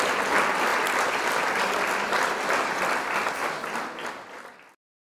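Audience applauding, a dense steady clapping that fades out near the end and stops completely about five seconds in.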